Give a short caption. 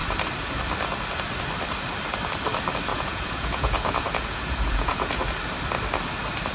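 A toothpick point scratching short strokes through the black top layer of a wax-crayon scratch-art sheet, giving a run of light, quick scratches and ticks.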